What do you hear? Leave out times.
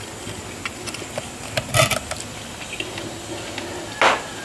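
A metal fork clinking against a cast-iron pot while it tears apart the meat of a roast chicken.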